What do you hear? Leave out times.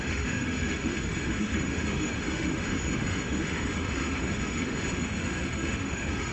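Freight train wagons rolling past over a level crossing.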